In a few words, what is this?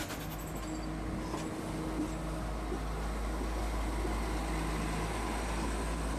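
diesel train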